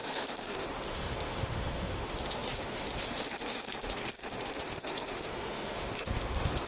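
Round baitcasting reel clicking and ratcheting in bursts under load as a heavy fish is fought, the handle being cranked against the drag, over a low wind rumble on the microphone.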